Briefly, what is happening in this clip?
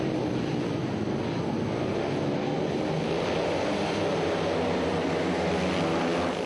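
Speedway motorcycles racing: several 500cc single-cylinder methanol engines run hard together, their pitch rising and falling as the bikes come round and pass.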